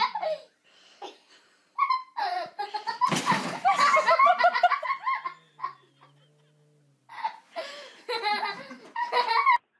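People laughing hard in several loud bursts, with short pauses between them.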